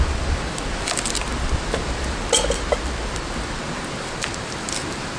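Kitchen knife slicing a carrot on a metal cutting board: sharp, separate clicks of the blade striking the board, about seven of them, irregularly spaced, the loudest about four seconds in.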